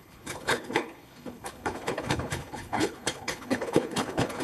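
HYTILE manual roof tile cutter's chisel tapping down against its wheel, nibbling through a concrete roof tile with no blade or motor: a rapid, irregular run of sharp clacks, about four a second.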